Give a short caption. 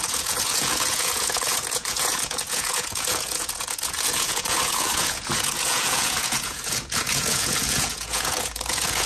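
Clear plastic wrapping crinkling and tearing as hands pull it open and peel it off a magazine.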